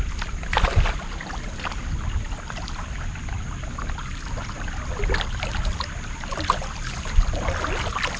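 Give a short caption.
Single-blade paddle strokes in calm creek water from a Wenonah J-210 racing canoe: a short splash and drip with each stroke, coming irregularly one after another, over the faint wash of the hull gliding through the water.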